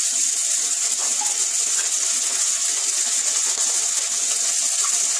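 Tomato, cumin seeds and ginger paste frying in hot oil in a kadai: a steady high sizzle.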